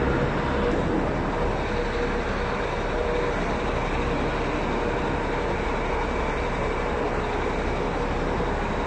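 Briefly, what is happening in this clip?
Road traffic in a city street.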